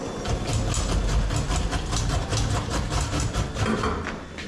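A utensil clinking and scraping irregularly against a cooking pot, the sound of shiro being stirred after water is added.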